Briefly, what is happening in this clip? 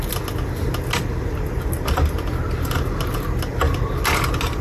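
Irregular light clicks and taps, unevenly spaced, with a few sharper ones standing out, over a faint steady low hum.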